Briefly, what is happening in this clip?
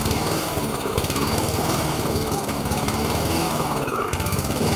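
Push lawn mower's Honda GCV engine running unevenly, its speed rising and falling, after a cold start from sitting unused for months.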